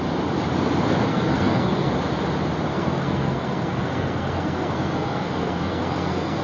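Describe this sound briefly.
Wind and breaking surf, with the steady low note of a wooden fishing boat's engine running as the boat heads in through the waves.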